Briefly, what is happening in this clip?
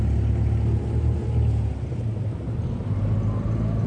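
Boat engine running with a steady low hum, over wind on the microphone and the wash of water.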